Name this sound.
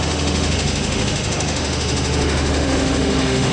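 helicopter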